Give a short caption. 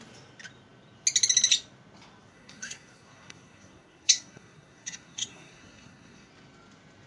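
Caged Alexandrine parakeets giving short, shrill calls at irregular intervals.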